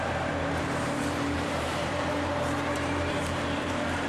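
Ice rink ambience during a hockey game: a steady low hum under an even hiss of skates on the ice, with a few faint clicks of sticks.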